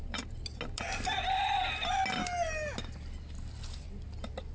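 A rooster crowing once: one call of about two seconds that holds its pitch and then falls away at the end. Light clinks of spoons and a metal pot lid come before and during it.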